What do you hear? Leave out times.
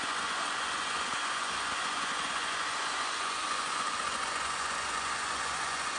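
Small electric chainsaw running steadily with a high whine as it carves juniper wood.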